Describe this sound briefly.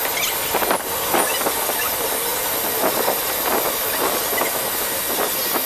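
Electric angle grinder with a sanding disc running steadily on a fiberglass boat hull: a loud, hissing whine with a few squealing tones and occasional knocks.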